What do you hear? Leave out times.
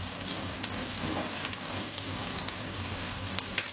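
Corn fried rice sizzling in a hot frying pan as it is stirred and turned with long cooking chopsticks, a steady hiss with a few sharp knocks.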